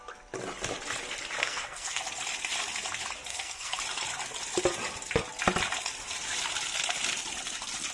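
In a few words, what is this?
water tap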